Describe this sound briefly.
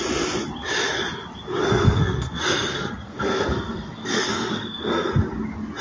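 A person panting heavily close to the microphone, out of breath from running.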